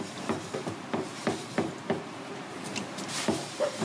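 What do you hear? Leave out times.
Large kitchen knife chopping sea squirt flesh on a plastic cutting board. The blade knocks on the board irregularly, over steady background noise.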